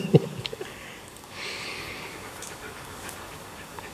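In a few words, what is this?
animal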